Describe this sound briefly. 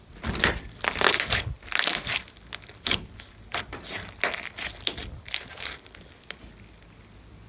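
Hands pressing, squeezing and folding a large lump of glossy slime mixed with clay, giving sticky crackling and popping.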